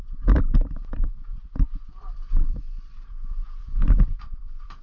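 Mountain bike rolling over a wooden start-house deck, heard from a helmet camera: heavy thumps and knocks on the microphone over a low rumble, with faint voices and a faint steady high tone behind.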